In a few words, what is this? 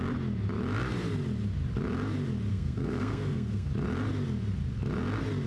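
motorcycle exhaust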